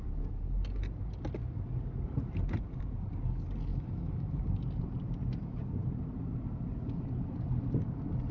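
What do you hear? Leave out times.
Car cabin noise picked up by a dash cam while driving slowly on town streets: a steady low engine and tyre rumble.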